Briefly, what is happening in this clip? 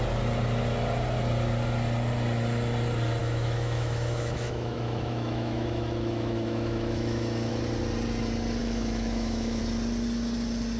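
Diesel truck engines pulling up a steep, rough unpaved climb: a loud, steady deep drone that holds its pitch for long stretches and shifts a few times.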